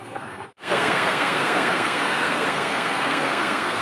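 Heavy rain pouring, a loud, even rush that starts abruptly after a brief dropout about a second in, with voices under it.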